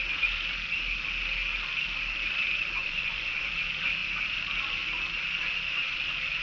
蓮華池藥用植物標本園, Yuchi Township - Frogs chirping
Frogs chirping
Binaural recordings
Sony PCM D100+ Soundman OKM II